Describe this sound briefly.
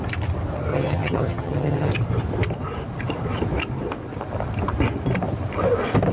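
Close-miked chewing and lip-smacking as a mouthful of egg curry is eaten by hand, heard as a quick, irregular run of clicks.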